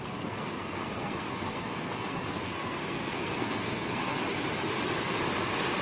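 Steady rain falling, an even hiss that grows slightly louder toward the end and cuts off abruptly at the very end.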